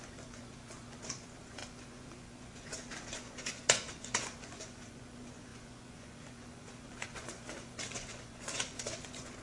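Two cats wrestling on carpet: scattered rustles and light clicks from their paws, claws and bodies, in two flurries, one about three seconds in with the sharpest click and another a few seconds later.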